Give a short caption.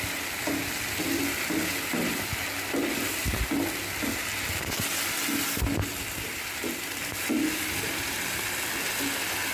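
Vegetables in masala sizzling in a nonstick kadai, with a wooden spatula scraping and knocking against the pan as they are stirred.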